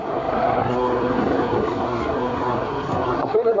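AgustaWestland AW159 Wildcat helicopter flying towards the listener: steady noise of its main rotor and twin turboshaft engines, which swells slightly just after the start and holds.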